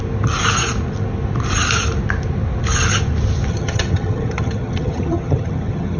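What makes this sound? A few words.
tape runner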